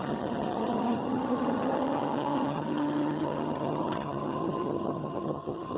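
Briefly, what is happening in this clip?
Outboard motorboat pulling away.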